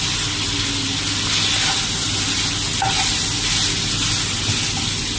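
Bacon frying in oil in a pan, sizzling steadily as it starts to brown, with a single knock about three seconds in.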